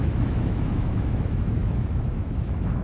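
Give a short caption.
BMW car being driven hard through a coned handling course.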